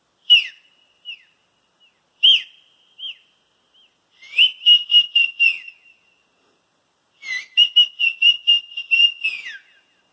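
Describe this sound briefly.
A person whistling in separate bursts with pauses between: short single chirps, warbling trills, and swooping notes that rise and fall.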